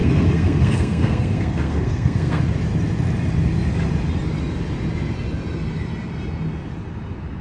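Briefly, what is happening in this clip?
Freight cars of a Union Pacific mixed freight train rolling past.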